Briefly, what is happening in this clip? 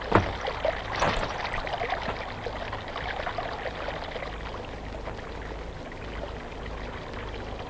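Running water, a steady rush that slowly grows louder.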